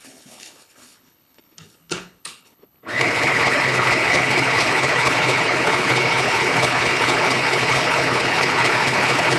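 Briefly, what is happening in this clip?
Easymaxx compact electric sewing machine running steadily, stitching through thick denim. A couple of small clicks come first.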